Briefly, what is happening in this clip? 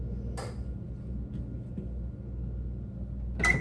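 A few scattered soft taps and clicks as a ball of bread dough is handled and shaped by hand.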